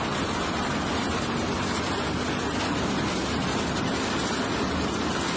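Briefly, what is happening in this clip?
Covered pickup truck on the move, heard from its open-sided passenger bed: steady engine and road noise with wind rushing past.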